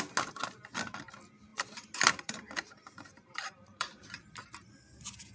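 Irregular light clicks and ticks from the exposed mechanism of an Olimpia multipunto sewing machine as it is turned slowly by hand, during a check of the feed-dog timing at the eccentric.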